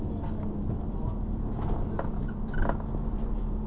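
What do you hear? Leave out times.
Inside a double-decker bus: the engine runs with a steady low hum while loose interior fittings rattle and click as the bus slows to a stop.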